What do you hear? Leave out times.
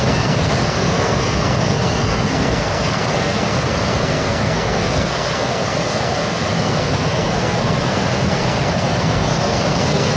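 Ocean surf washing on a beach.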